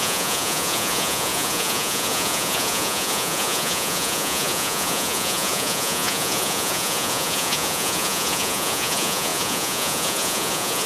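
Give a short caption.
Steady rain falling: an even, unbroken hiss of many drops, more hiss than rumble.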